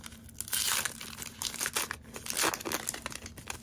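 A Garbage Pail Kids trading card pack wrapper being torn open and crinkled by hand, a run of irregular crackles, the loudest about two and a half seconds in.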